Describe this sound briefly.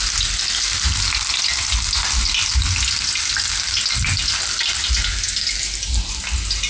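Chopped green chillies sizzling and crackling in hot oil in an iron kadai, held in a wire-mesh strainer.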